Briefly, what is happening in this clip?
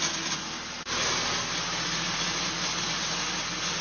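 Lincoln SAM 400 welder's four-cylinder Perkins diesel engine running steadily.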